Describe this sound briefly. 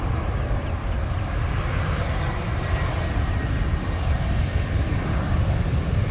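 Boeing 737 MAX 8 airliner on its landing rollout, its CFM LEAP-1B turbofan engines running loud as it passes.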